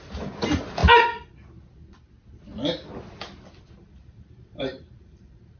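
A couple of dull thuds of bare feet on a wooden floor, then a short, loud karate kiai shout about a second in, as a step-in punch is made. A few shorter, quieter voice sounds follow.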